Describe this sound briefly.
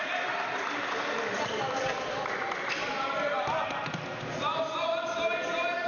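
Basketball bouncing on a sports-hall floor during play, with players shouting and calling out over it.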